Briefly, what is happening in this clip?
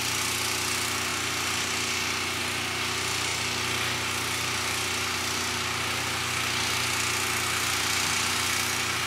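Steady mechanical hum with several fixed tones under an even hiss.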